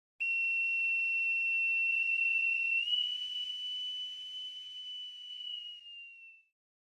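Boatswain's pipe sounding one long high note. It steps slightly higher about halfway through, then sags in pitch and fades out near the end.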